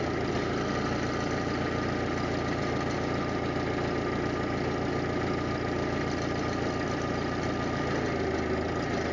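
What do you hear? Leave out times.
Propane-fuelled Nissan forklift engine idling steadily, with a fast even pulsing and a faint steady whine.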